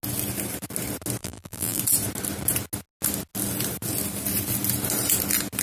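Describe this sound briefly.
Small plastic packaging and a strip of component tape handled by hand.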